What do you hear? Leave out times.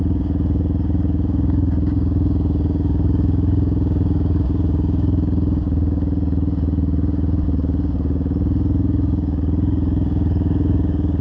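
Yamaha Raptor 700R ATV's single-cylinder engine running at a steady speed through a full CT Racing exhaust.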